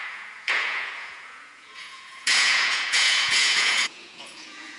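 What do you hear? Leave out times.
Barbell loaded with rubber bumper plates dropped from overhead after a jerk and hitting the lifting platform: several sudden loud bangs, each fading out in the echo of a large room.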